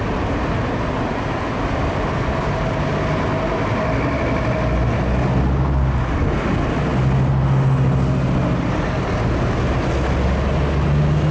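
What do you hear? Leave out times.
Road traffic.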